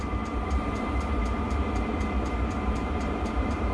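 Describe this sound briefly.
Chinese diesel night heater running: a steady low combustion rumble under the whine of its blower fan, with the fuel pump ticking.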